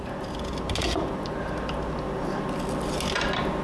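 KastKing fillet knife cutting through a yellow perch on a wooden cutting board: short scraping, crunching strokes as the blade works through scales, skin and bone, in two brief clusters, about a second in and again past three seconds.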